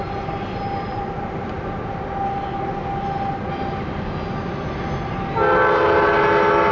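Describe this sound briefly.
CN diesel freight locomotive approaching at the head of a container train, a steady rumble.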